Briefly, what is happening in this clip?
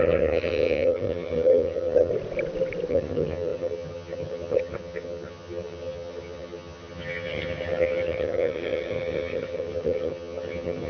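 Muffled underwater sound picked up by a submerged camera.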